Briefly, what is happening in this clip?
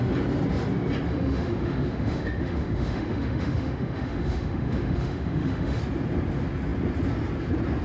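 Freight train hauled by an SBB Re 6/6 electric locomotive pulling out of the station: its wagons roll past with a steady low rumble and repeated clicks as the wheels run over the track.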